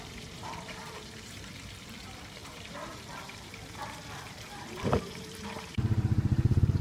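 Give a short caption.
Fish deep-frying in oil in a wok, a loud hiss that cuts off almost at once.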